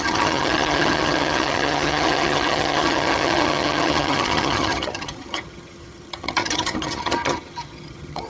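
Computerized sewing machine stitching a quarter-inch seam through two layers of quilting cotton. It speeds up in the first half-second, runs steadily for about five seconds, then slows and stops. A few sharp clicks follow as the fabric is pulled out from under the foot.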